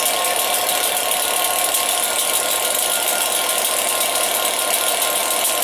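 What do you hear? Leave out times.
Class 67 diesel locomotive's EMD two-stroke V12 engine idling with a steady whine.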